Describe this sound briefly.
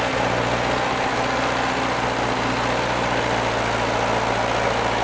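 Small crawler bulldozer's diesel engine running steadily, with a steady high whine over the engine note.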